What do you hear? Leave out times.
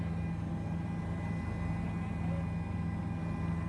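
Helicopter engine and rotor running, heard from inside the cabin: a loud, steady drone with a steady high whine over it.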